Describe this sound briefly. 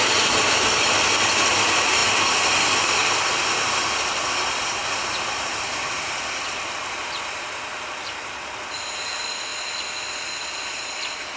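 KiHa 40 diesel railcar pulling away along the track.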